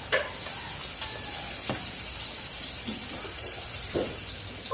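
Bacon-wrapped chicken frying in a pan of oil: a steady sizzle, with two sharp clicks in the first two seconds.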